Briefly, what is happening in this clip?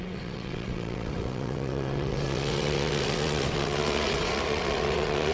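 Tractor engine working under load as it tows a paraglider aloft.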